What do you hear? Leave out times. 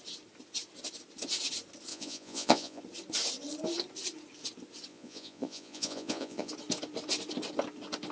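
Hands kneading a stiff egg-yolk dough on a floury countertop: faint rubbing, scraping and soft pats, with scattered small clicks.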